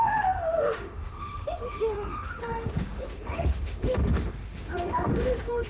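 Young children's high-pitched voices calling and squealing at play, without clear words, with a few dull thumps in the second half.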